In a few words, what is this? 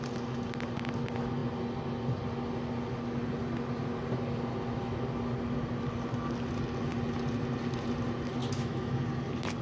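machine hum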